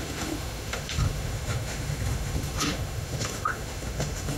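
A few faint, scattered metal clicks of a Rossi 92 lever-action rifle's lower tang being worked loose from the receiver, the clearest a little after one second and near three seconds.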